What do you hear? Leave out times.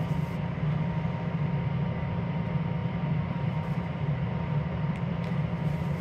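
Steady low background hum with a faint high whine running throughout.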